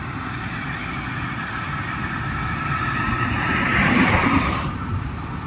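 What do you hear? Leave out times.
Cars passing on a concrete-surfaced toll road: tyre noise swells and fades with each vehicle, carrying a faint whine.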